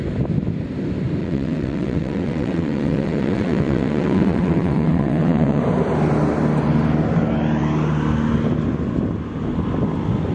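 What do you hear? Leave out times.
Four-wheel-drive vehicles driving along a soft sand track, their engines running under load.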